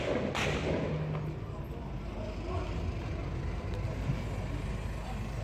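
Outdoor street ambience at a police scene: a steady low rumble from vehicles, two short rushes of noise in the first second, and faint distant voices.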